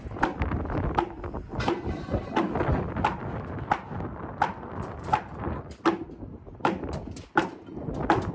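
Sharp knocks and clanks from work on steel rebar column cages and formwork, coming about one to two a second over a low background rumble.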